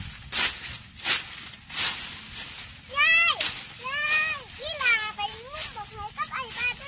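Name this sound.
child voice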